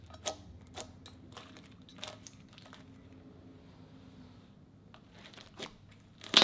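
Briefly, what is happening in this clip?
Clear glitter slime being poked, pressed and stretched by hand, giving a string of sharp little clicks, crackles and pops as it is worked.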